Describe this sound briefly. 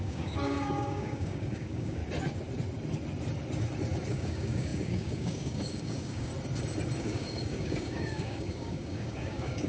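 CC206 diesel-electric locomotive hauling a passenger train sounds its horn.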